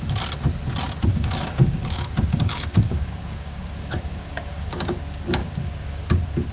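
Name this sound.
ratchet wrench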